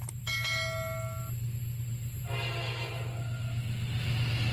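Diesel locomotive hauling a passenger train sounds its horn for about a second halfway through, over a steady low engine drone, then the rumble and rail noise of the approaching train build and grow louder.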